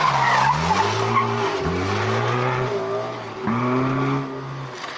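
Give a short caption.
Ford Puma 1.7's four-cylinder engine driven hard, its revs rising and falling over and over through tight turns, with tyres squealing.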